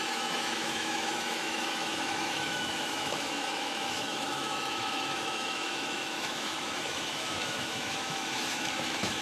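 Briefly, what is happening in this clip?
Xiaomi Robot Vacuum S10 running steadily on a hardwood parquet floor: an even whir from its suction fan and spinning brushes with a steady whine over it, and a few faint clicks now and then.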